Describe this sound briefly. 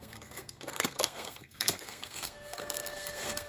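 A sheet of origami paper crinkling and rustling as it is handled, pressed and folded along its creases, with scattered small crackles.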